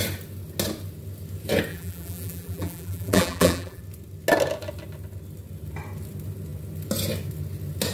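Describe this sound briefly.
Metal spatula scraping and clanking against a large metal wok as fried rice is stir-fried and tossed.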